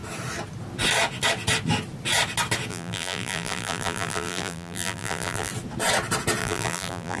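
Marker pen drawing on a paper workbook page: a faint run of short, quick strokes, a few a second, with brief pauses between them.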